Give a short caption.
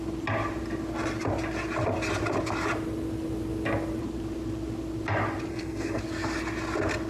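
Black wire egg basket being handled: the hen-shaped lid lifted off and eggs set into the base, giving irregular light clicks, knocks and wire rattles.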